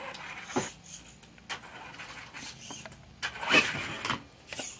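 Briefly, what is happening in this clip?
Radio-controlled monster truck driving on carpet: its motor whirs in irregular short bursts of throttle, mixed with knocks and scuffs as the truck bounces and lands.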